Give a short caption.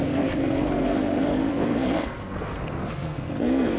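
Dirt bike engine running off-road, the revs rising and falling again and again as the rider works the throttle over a rocky trail, with scattered knocks from the rough ground.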